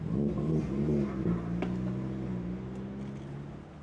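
A motor vehicle's engine revs briefly, rising and falling in pitch, then holds a steady note that slowly fades. A single sharp click sounds about halfway through.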